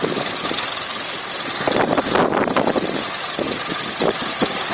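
Vintage tractor engine running steadily as it pulls a plough through stubble, with wind gusting on the microphone about two seconds in.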